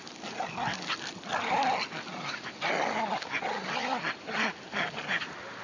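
Norwegian Elkhound vocalizing in a string of short, irregular sounds while it plays, leaping and twisting around a person.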